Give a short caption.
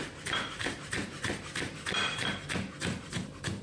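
Kitchen knife chopping tomato on a plastic cutting board. Soft scraping comes first.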